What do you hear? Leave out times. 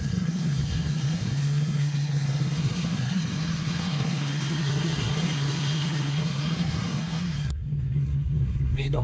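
Nissan Cefiro A31's swapped turbocharged RB25 straight-six idling steadily.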